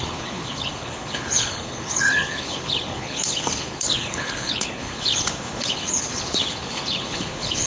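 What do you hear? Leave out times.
Birds chirping, many short high chirps repeating throughout.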